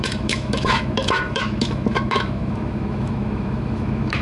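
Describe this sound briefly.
Wooden spatula knocking and scraping thick soy milk and starch tofu batter out of a metal pot into a stainless steel mold.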